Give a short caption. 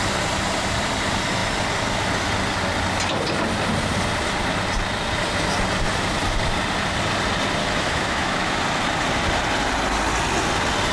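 Excavators working on a construction site.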